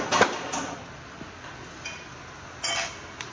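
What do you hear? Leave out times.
Steel truck kingpins and cardboard boxes being handled during packing.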